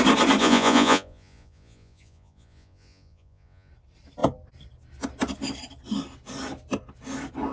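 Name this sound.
sharpening stone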